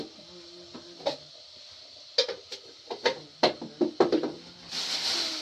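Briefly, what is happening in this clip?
A series of sharp knocks and clatters, like objects being handled and set down.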